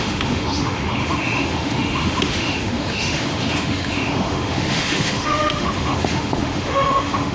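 Chickens clucking here and there in the background, with a few sharp clicks.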